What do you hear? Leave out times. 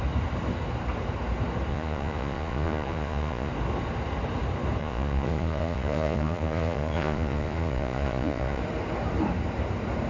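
Electric commuter train running, heard from inside the passenger car: a steady low rumble of the moving train, with a few faint knocks scattered through it.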